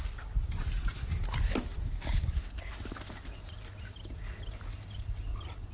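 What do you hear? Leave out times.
Two dogs tugging and dragging a branch through dry grass: scuffling and rustling.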